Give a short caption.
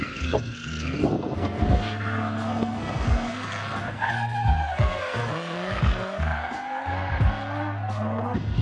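Drift cars on track, engines revving hard with rising and falling pitch and tyres squealing as they slide.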